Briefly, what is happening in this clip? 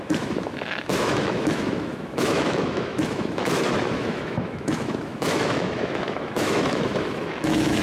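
Consumer firework battery (cake) firing aerial shells.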